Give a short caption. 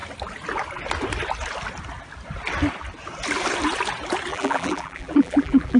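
Small waves lapping and trickling at a lake shore.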